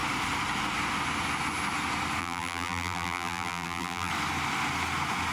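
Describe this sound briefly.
Shantui crawler bulldozer's diesel engine running steadily as the dozer pushes soil with its blade.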